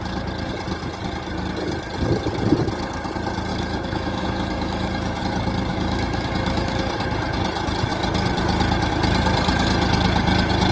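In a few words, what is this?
tractor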